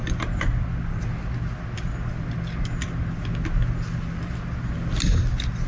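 Light metal clicks and ticks of a wrench being worked on a stuck, Loctited fastener, with one louder knock about five seconds in, over a steady low hum.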